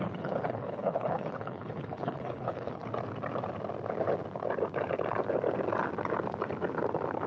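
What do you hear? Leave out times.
Saturn IB rocket's clustered first-stage engines at liftoff: a rough, crackling rumble that swells and eases as the rocket climbs.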